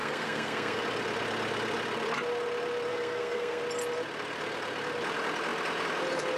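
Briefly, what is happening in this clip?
Cat 426 backhoe's diesel engine running under load while its hydraulics swing and lower a 3,700-pound concrete block. A steady whine sits over the engine noise and steps up in pitch a few times.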